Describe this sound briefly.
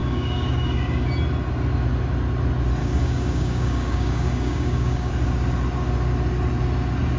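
Train's diesel locomotive engine running steadily.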